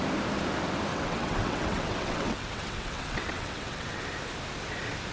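Steady outdoor background hiss with a few faint, short high chirps; a faint low hum stops about halfway through.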